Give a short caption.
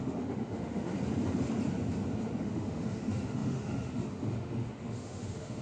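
R46 subway train pulling into the station close alongside.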